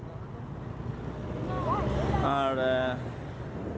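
Road traffic, with a car passing close by so that the rumble swells about halfway through and then eases.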